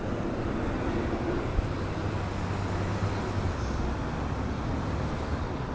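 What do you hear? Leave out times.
Road traffic: cars passing steadily.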